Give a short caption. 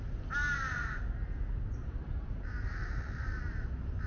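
Jungle crows cawing.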